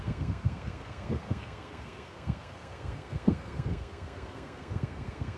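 Wind buffeting the microphone in uneven low gusts, heaviest at the start and easing in the middle, with a sharper bump near the end.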